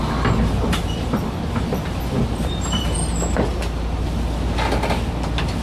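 Kyoto Municipal Subway Tozai Line train running, heard from inside the car: a steady low rumble with scattered clicks and knocks.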